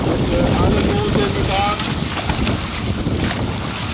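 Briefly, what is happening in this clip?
Wind buffeting the microphone in a steady low rumble.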